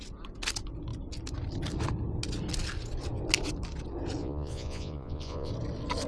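Irregular sharp clicks and scrapes of handling over a steady low rumble.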